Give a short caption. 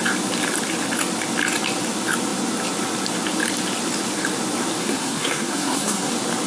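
A cat crunching dry kibble from a bowl.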